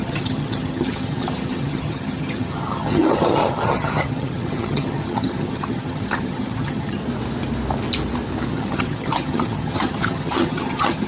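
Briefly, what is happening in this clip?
Close-miked eating sounds: fingers mixing rice with palak chicken curry on a plate, and chewing, made up of faint scattered wet clicks and smacks.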